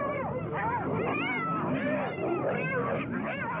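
A pack of spotted hyenas attacking a lioness: many overlapping yelping, giggling cries, each rising and falling in pitch, following one another without a break.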